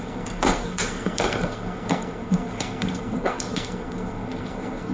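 Fingers picking and scratching at the clear tape seal on the edge of a cardboard box: a scatter of faint, irregular clicks and taps, the sharpest about a second in.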